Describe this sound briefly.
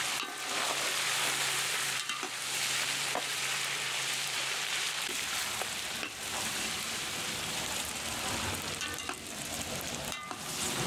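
Meat frying and sizzling in a large metal pot over a wood fire, stirred with a ladle that knocks and scrapes against the pot's side a few times.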